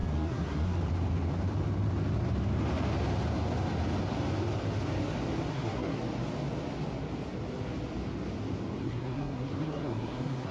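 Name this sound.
race cars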